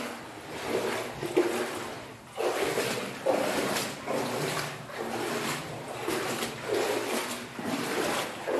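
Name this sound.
wading footsteps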